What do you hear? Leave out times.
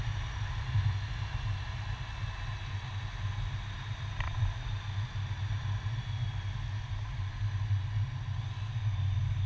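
Car on the move heard from a camera mounted outside at the front grille: a heavy, unsteady low rumble of wind on the microphone with road and engine noise underneath.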